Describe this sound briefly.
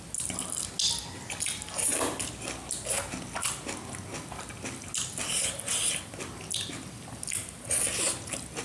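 Close-up mouth sounds of a person eating cooked gadha saag greens and rice by hand: biting and chewing, with frequent short crunches and smacks.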